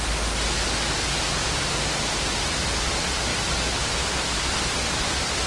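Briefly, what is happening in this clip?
Small waterfall pouring over a low stone dam into a rocky river: a steady, even rush of falling water.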